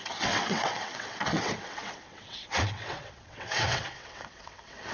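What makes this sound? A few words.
footsteps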